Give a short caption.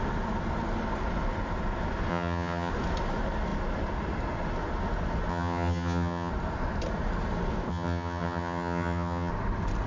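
Holden VR Commodore ute's V6 engine pulling steadily at about 2,000 rpm while cruising at 60–70 km/h, with road and tyre noise, heard inside the cabin. The engine is running on a VN automatic Commodore's engine computer in place of its stock manual one.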